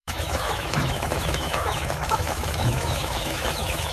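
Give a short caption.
Pork ears and offal braising in a thick palm-sugar caramel sauce in an aluminium pot, the sauce bubbling and sizzling with many small pops as it cooks down.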